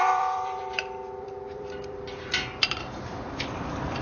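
A claw-hammer blow on a pin in an aluminium truss tube's base joint, the truss ringing on at several pitches like a bell and dying away over about two seconds. A few light metal clicks follow as the pin is handled.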